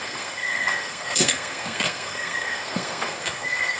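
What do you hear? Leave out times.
Spoons and forks clinking against ceramic plates during a meal.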